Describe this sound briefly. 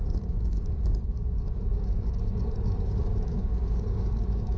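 Steady, heavy wind rumble on a GoPro action camera riding with a racing bicycle at speed, with a fainter hiss and scattered light rattles above it.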